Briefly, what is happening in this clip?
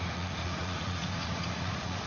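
A steady low engine drone at an even pitch.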